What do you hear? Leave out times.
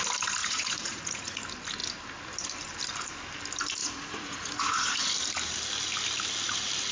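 Water splashing and trickling from the spouts of a small homemade cement fountain into its basin.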